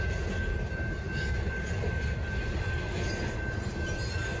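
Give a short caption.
Double-stack intermodal container cars rolling past at speed: a steady low rumble of wheels on rail, with a continuous high-pitched wheel squeal and scattered clicks.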